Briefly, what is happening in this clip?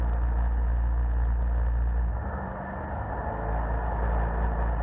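Jet boat engine running steadily under way.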